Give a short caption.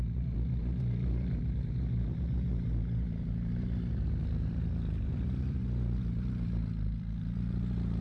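McLaren 570S's twin-turbo V8 running at idle, loud at the rear exhaust.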